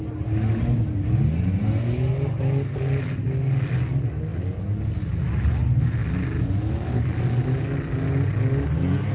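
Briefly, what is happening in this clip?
Several demolition-derby pickup truck engines revving up and down at once over a low rumble, with scattered bangs of metal as the trucks hit each other.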